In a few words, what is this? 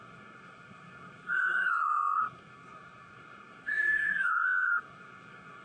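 whistling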